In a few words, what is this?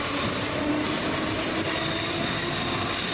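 electric train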